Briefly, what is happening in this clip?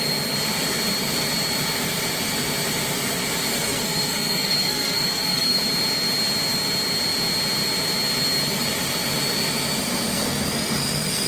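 Turbomeca gas turbine engine running on a ground-test run: a loud, steady high whine over a rumble.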